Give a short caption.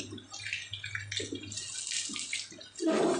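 Battered tempeh sizzling and crackling in hot oil in a wok. A wooden spatula knocks and scrapes against the pan now and then as the pieces are turned.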